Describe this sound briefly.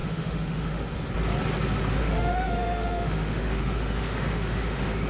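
Boat under way: the engine drones steadily while water rushes along the hull and wind buffets the microphone.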